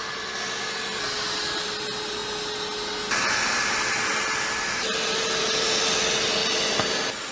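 Xiaomi Roborock second-generation robot vacuum running on a wet-mopping clean: a steady whirring hum from its suction fan with a thin steady mid-pitched tone. It gets louder about three seconds in and drops back near the end.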